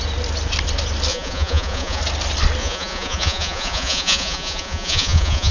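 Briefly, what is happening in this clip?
Welsh springer spaniel puppies and their mother scuffling and digging on dry, stony ground: scattered crunches and clicks of paws and noses among gravel and loose earth, over a low steady rumble.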